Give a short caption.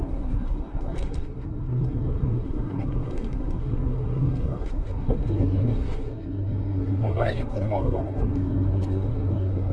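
Nissan Skyline GT-R's RB26 twin-turbo straight-six heard from inside the cabin, pulling steadily under part throttle, its exhaust note quietened by an inner silencer and carrying forward from the rear of the car.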